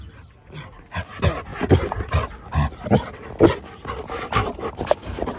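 Black Labrador retriever panting close to the microphone as it runs up, a run of short, irregular breaths starting about half a second in.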